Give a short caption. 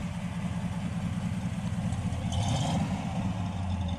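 1932 Marmon Sixteen's 8.1-litre aluminium sixteen-cylinder engine idling steadily.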